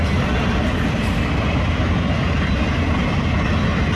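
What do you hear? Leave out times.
Florida East Coast Railway freight train's autoracks and boxcars rolling past at close range: a steady, loud rumble of steel wheels on rail.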